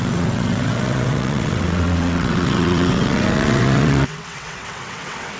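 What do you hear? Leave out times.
Four-wheel-drive engines crawling along a dirt track. A Toyota LandCruiser 79 series comes up close and its engine note grows louder and rises.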